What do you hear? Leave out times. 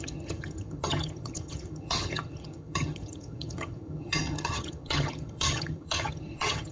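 Raw chicken pieces being turned and squished in a thick yogurt-and-spice marinade.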